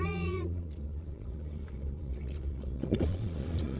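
A short, high, rising 'mmm' of enjoyment from a person eating, then the low steady hum of a car idling with the occupants chewing.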